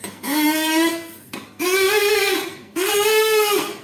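A drinking straw blown as a reed pipe (a straw oboe), sounding three reedy notes of about a second each. The first note is lower and the next two step up in pitch as the straw is cut shorter.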